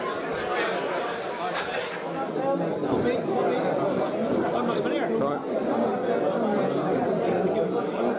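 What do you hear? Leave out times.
Hubbub of many people talking at once in a large, echoing hall, continuous with no single voice standing out.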